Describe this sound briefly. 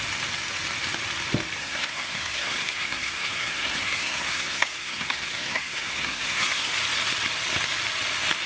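Tuna, kimchi and vegetables sizzling in a nonstick wok while being stirred with a silicone spatula.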